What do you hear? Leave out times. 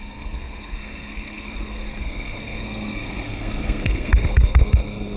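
Sea kayak on the water.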